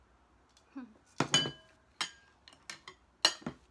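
Ceramic plates and bowls clinking as they are set down and moved on a table, with a metal spoon knocking against a dish. A handful of sharp clinks that ring briefly; the loudest come about one and a half seconds in and near three and a half seconds.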